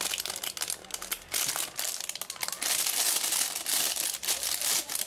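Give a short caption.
Clear plastic wrapping crinkling and rustling continuously as hands handle it and pull a silicone-strap watch out of it.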